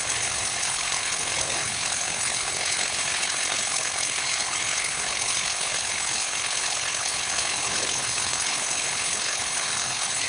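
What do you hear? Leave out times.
Handheld power tool running steadily without a break, working the surface at the foot of a concrete bridge abutment.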